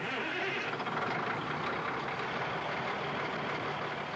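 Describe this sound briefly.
Truck engine running.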